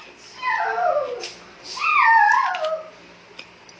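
Two drawn-out calls from a pet animal, each sliding down in pitch, the first starting about half a second in and the second, which wavers as it falls, about two seconds in.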